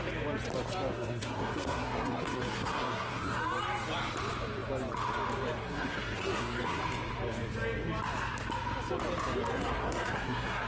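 Irregular sharp pops of pickleball paddles hitting plastic pickleballs, and balls bouncing on the court, from several games going at once in a large indoor hall, over a murmur of many voices and a steady low hum.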